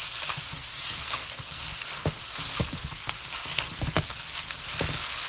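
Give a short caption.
Flat egg noodles and minced meat sizzling as they stir-fry in a frying pan, with the utensil tossing them clicking and scraping against the pan many times.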